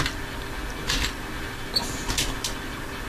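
A handful of short, sharp clicks from a computer mouse and keyboard during desk work, the loudest a little over half a second in, over a faint steady room hum.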